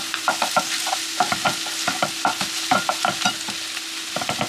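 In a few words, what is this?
spatula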